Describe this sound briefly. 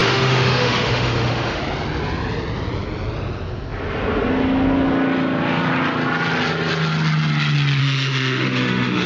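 An aircraft flying past.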